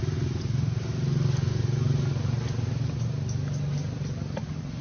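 A running engine drones steadily and low, easing off slightly near the end, with a few faint scattered ticks over it.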